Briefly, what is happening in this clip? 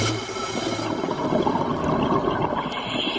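Underwater rush and gurgle of water and air bubbles on a scuba dive.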